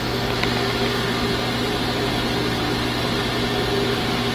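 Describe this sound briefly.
Steady machine hum of a SYIL X7 CNC mill standing idle with its fans and motors running, a low buzz with a few steady tones under it.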